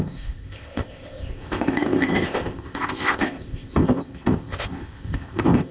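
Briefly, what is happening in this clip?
Camp cookware being handled and set out: repeated metal knocks, clanks and clicks as a stove windscreen, a portable gas stove and a kettle are put down and fitted together.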